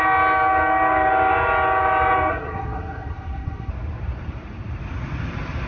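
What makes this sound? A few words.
train horn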